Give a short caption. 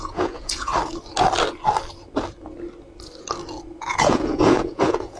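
Someone biting into and chewing hard frozen ice cubes, moulded green ice shaped like honeycomb and bees. It comes as rapid, irregular crunches and cracks in bouts, with short lulls between bites.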